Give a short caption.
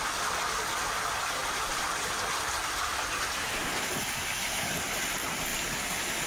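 Steady rushing of flowing water, like a stream, holding an even level throughout.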